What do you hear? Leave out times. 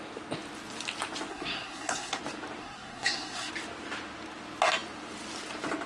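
Potato masher working boiled potatoes and sweet potato in a stainless steel bowl: soft squishing with scattered clinks of metal against the bowl.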